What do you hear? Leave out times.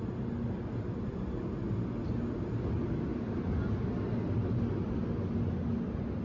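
Passenger coaches rolling past as the train pulls out, a steady rumble of wheels on the rails that grows slightly louder.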